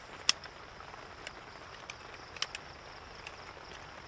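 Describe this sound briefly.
Steady rain falling on the forest camp, with scattered sharp drips and taps.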